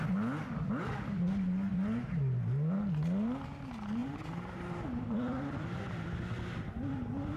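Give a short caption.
Porsche 997 GT3 rally cars' flat-six engines at full throttle, very loud. The revs climb through the gears with quick upshifts, and in the later part they rise and fall rapidly as the car brakes, downshifts with throttle blips and accelerates again.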